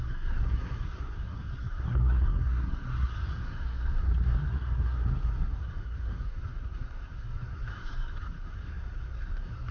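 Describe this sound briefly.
Side-by-side and ATV engines running in a sand pit under a steady low rumble.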